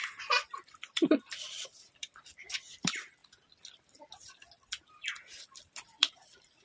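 Close-up eating sounds: fingers squishing and mixing rice on banana leaves, with wet mouth smacks and chewing as scattered short clicks. There is a brief low sound about a second in.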